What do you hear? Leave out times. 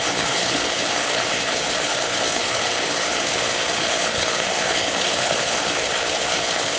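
DEKTON cordless three-function rotary hammer drill running steadily, hammer-drilling a 10 mm masonry bit into a block of bluestone. It bores in easily without needing to be pressed down.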